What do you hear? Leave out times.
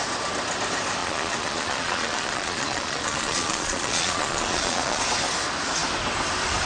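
Heavy diesel earthmoving machines running: a wheel dozer working a rock fill.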